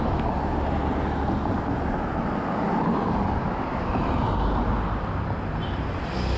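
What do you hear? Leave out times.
Road traffic passing a street crossing: cars driving by in a steady wash of tyre and engine noise.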